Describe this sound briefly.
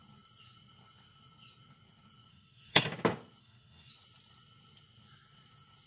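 Thick batter being spooned into a hot oiled nonstick frying pan with a spatula.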